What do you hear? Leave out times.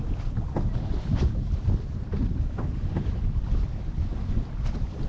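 Wind buffeting the microphone over the rush of water past a sailboat's stern and wake, with frequent short splashes and slaps of water.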